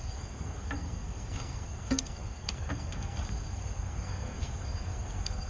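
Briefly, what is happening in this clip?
Steady, high insect chorus of dusk crickets, with a low rumble underneath and a few scattered sharp clicks.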